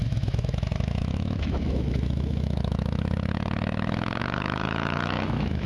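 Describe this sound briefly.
2008 Harley-Davidson Ultra Classic Electric Glide's Twin Cam 96 V-twin running steadily at idle through Crusher mufflers.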